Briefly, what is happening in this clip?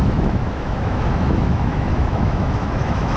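Wind buffeting the microphone of a camera on a moving bicycle: a loud, steady rumble.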